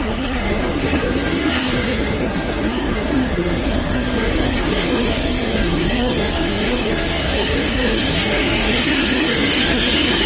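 Steady mechanical drone with a low hum, slowly growing louder.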